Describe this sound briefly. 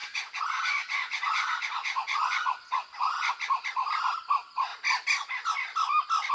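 Blue-winged kookaburras calling.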